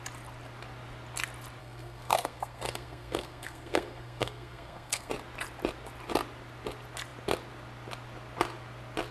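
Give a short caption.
Mouth-noise chewing and biting of charred grilled pork belly.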